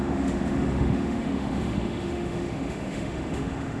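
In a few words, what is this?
machine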